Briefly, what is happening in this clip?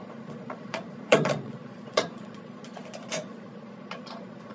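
Scattered light clicks and taps of a hand-held screwdriver being handled at a furnace cabinet.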